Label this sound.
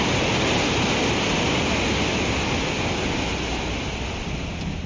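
typewriter, river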